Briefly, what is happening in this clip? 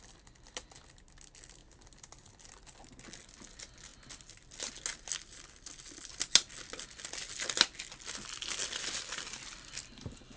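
Crinkling and rustling of clear plastic card sleeves and toploaders as trading cards are slid in and handled.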